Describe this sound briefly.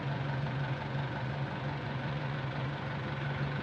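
Truck engine running steadily at an even pitch.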